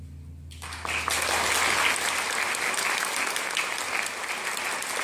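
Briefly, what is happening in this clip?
The last low notes of a symphony orchestra's final chord dying away.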